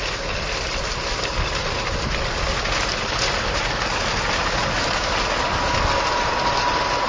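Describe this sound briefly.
Tractor engines and a Grimme potato harvester running while lifting potatoes, a steady machinery noise that grows louder as it comes close.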